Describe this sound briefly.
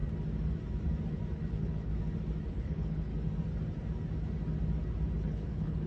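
Steady low rumbling hum of background room noise, with a faint steady high tone over it and no distinct events.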